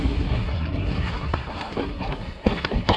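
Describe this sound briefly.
Mountain bike being ridden along a dirt trail: tyres on dirt and the bike rattling and knocking over bumps, with wind rushing over the microphone.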